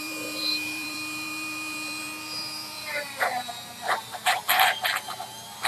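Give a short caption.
Handheld rotary tool running at a steady pitch.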